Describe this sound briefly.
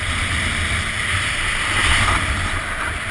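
Steady hiss of snow sliding under a rider descending a groomed ski run, with wind rumbling on the helmet-mounted microphone.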